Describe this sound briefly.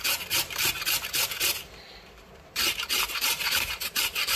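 Baby carrot grated on a stainless-steel hand grater.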